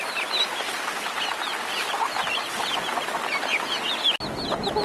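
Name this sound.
chicken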